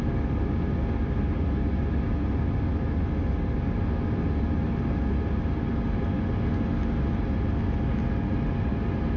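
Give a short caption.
Steady cabin noise inside an Airbus A320 in flight: a deep rumble of engines and airflow with a constant hum of several held tones.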